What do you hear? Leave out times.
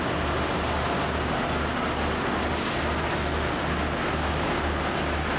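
Diesel railcar's engine idling while the train stands.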